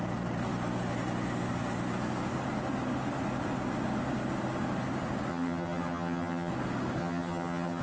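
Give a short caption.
JCB backhoe loader's diesel engine working under load as the backhoe bucket digs into a hillside.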